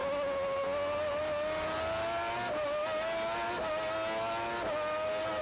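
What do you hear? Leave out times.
Onboard sound of a 1992 McLaren-Honda Formula 1 car's 3.5-litre Honda V12 at racing revs.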